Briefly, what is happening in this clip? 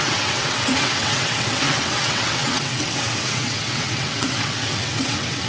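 Potato and cauliflower pieces sizzling in oil in a kadai as a spatula stirs them: a steady frying hiss, with a few light knocks of the spatula against the pan.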